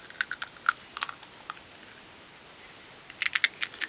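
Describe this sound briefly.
Chicken eggs cracked one after another over a split green bamboo tube, their shells crackling and snapping as they are broken open: small sharp clicks in several clusters.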